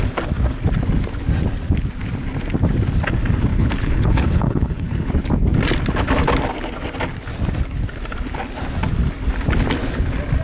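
Mountain bike riding fast down a dirt forest trail: continuous tyre noise over dirt and roots, with frequent knocks and rattles from the bike over bumps, and wind on the microphone.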